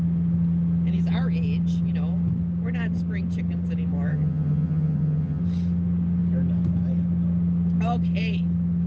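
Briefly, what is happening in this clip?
Steady low hum of a moving car heard from inside the cabin, with talking over it at times.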